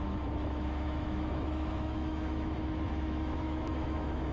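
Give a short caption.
Honda Monkey 125's single-cylinder engine running steadily at cruising speed, its pitch holding even, under a heavy low wind rumble on a chest-mounted action camera.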